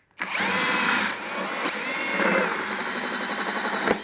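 Cordless drill turning a metal hole saw through the wall of a plastic bucket. The motor starts under half a second in with a rising whine, runs on with its pitch wavering as the teeth cut the plastic, and stops abruptly just before the end.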